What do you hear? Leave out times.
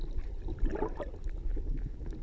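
Muffled water sloshing and gurgling around a camera held at the surface and dipping under it, with a low rumble and irregular knocks as water and handling bump the housing.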